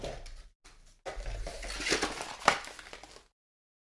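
Cardboard packaging and a crinkly bag rustling as a baseball in its bag is taken out of its box and set down, with one sharp tap near the end of the handling. The sound then cuts off suddenly.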